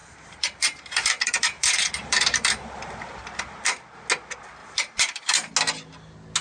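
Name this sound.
hand tools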